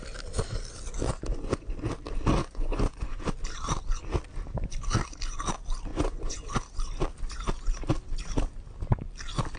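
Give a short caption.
Thin, flaky ice being bitten and chewed close to the microphone: a dense, continuous run of crisp crunches and crackles.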